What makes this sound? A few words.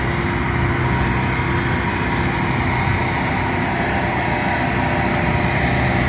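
traffic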